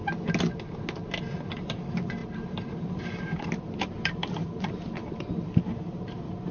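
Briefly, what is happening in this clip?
Scattered small clicks and taps of acrylic cutting plates, a metal die and cardstock being handled and fed through a manual die-cutting machine.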